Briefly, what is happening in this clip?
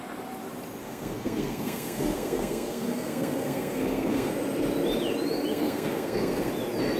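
A level-crossing bell rings in a steady repeating tone while a two-car Tobu 8000-series electric train runs past close by. The train's wheels rumble and clatter on the rails, with a few short high squeals.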